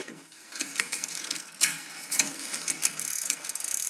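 Ride1Up Cafe Cruiser e-bike drivetrain turned by hand: chain running over the rear cogs and derailleur, with the rear hub's ratchet clicking rapidly as the wheel spins. This is a shifting check while the rear derailleur is being adjusted.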